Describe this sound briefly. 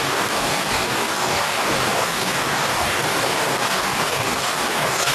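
Shallow jungle stream running over rocks.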